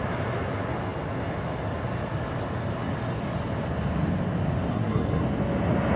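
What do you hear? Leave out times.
Boeing 777-300 airliner's twin Rolls-Royce Trent jet engines on final approach and landing: a steady rushing jet noise with a droning whine that grows louder as the aircraft comes near.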